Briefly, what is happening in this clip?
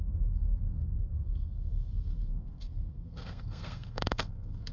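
Low, steady rumble of a car driving slowly, heard from inside the cabin.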